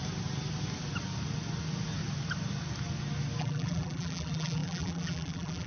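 Steady low rumbling outdoor background noise, with a few faint short high chirps scattered through it.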